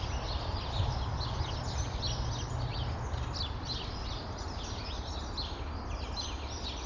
Coulby Newham, Middlesbrough, UK - Recording of Local Area
This is a recording of the area conducted over 15 minuets with a chnage of position every 5 this was done with a usb microphone